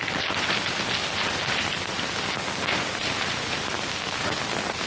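Paper handling as an envelope is opened and a letter unfolded: scattered irregular crackles over the steady hiss of an old film soundtrack.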